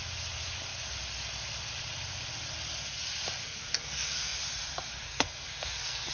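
Pork pieces sizzling in a hot wok in teriyaki sauce and sesame oil. From about three and a half seconds in, a metal spatula stirring the meat adds a few sharp clinks and scrapes against the pan.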